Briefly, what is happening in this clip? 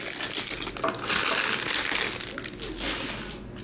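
Foil trading card pack wrappers being torn open and crinkled by hand. They crackle in repeated bursts with short lulls between.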